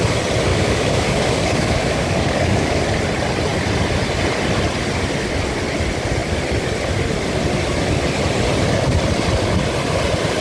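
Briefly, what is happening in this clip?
Ocean surf breaking and washing over shoreline boulders: a steady rushing noise with a low rumble.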